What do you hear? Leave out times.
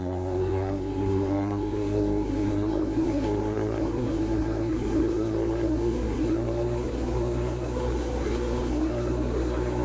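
Honda Grom's 125 cc single-cylinder engine pulling at steady, fairly high revs under way, one held note that wavers only slightly.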